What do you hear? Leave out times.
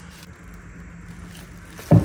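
Kitchen handling sounds while a wooden bowl of dough is covered.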